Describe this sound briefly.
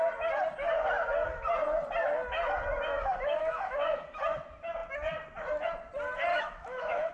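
Rabbit-hunting dogs baying and yelping almost without a break as they run a rabbit, the calls overlapping.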